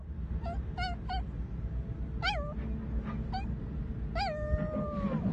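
A small animal's high-pitched cries: a string of short calls that rise and fall in pitch, then a longer call near the end that holds for about a second and drops away.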